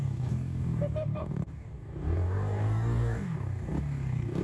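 Honda XR100 dirt bike's single-cylinder four-stroke engine revving up and falling off several times under throttle, with a sharp knock about one and a half seconds in as the revs drop.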